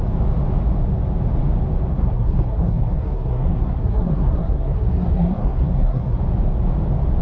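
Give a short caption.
Scania P410 truck on the move: a steady low rumble of engine drone and road noise, with no change in engine pitch.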